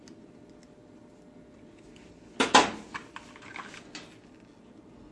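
Hand tools and small metal parts clattering on a hard surface: one sharp clatter about halfway through, then several lighter clicks and rattles.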